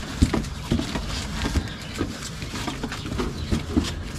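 Ears of corn being tossed one after another into the oven, landing with irregular dull knocks.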